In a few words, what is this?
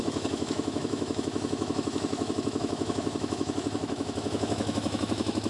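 concrete mixer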